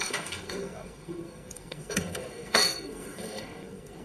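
Light clicks and handling noises of people moving about a meeting hall, with one sharp, ringing clink a little under three seconds in.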